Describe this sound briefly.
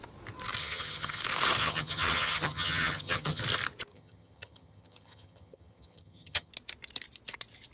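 Slime being squeezed, stretched and pulled by hand, giving a run of small crackles, clicks and pops.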